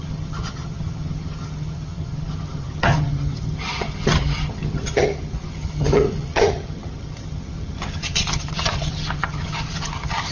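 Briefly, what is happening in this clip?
Pen scratching on paper as documents are signed.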